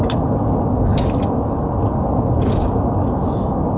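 Steady low rumble of a truck cab with the engine running, with a few short clicks and soft crackles over it.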